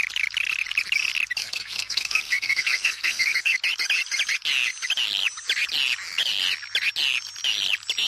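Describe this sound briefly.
Swiftlet lure call: many overlapping, high, rapid twittering chirps of edible-nest swiftlets, the kind of recording played from a swiftlet house to draw the birds in to roost and nest.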